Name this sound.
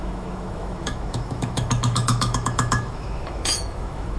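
metal scoop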